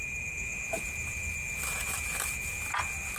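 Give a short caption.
Night insects, likely crickets, chirping in a steady high drone. Scattered clicks, scrapes and a few knocks of a knife and grater on a wooden stool sound over it.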